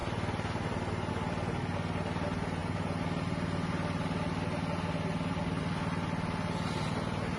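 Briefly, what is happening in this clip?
Small petrol engine running at a steady speed, driving a fish-feed pellet extruder through a belt and pulley.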